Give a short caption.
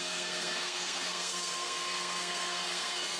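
Wood copy-turning and sanding machine running: a steady motor hum with a few held tones over an even hiss, with a few faint high ticks.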